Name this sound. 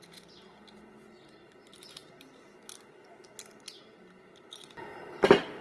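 clamps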